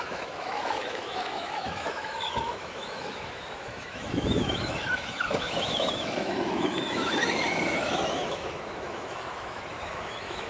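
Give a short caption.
Radio-controlled off-road cars racing on a dirt track, their motors rising and falling in pitch as they speed up and slow down.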